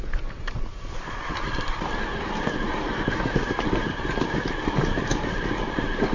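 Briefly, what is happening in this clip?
E-mountain bike ridden over a rough trail: tyre rumble with many small knocks and rattles, and wind buffeting the microphone.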